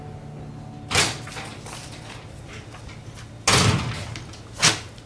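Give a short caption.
A door opening and closing: three short noisy sounds.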